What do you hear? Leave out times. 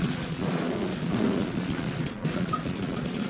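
Excavator-mounted vibratory pile hammer and the excavator's engine running while driving sheet piles: a loud, steady mechanical din with a low hum and scattered clanks.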